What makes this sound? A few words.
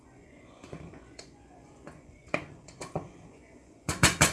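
spatula and pot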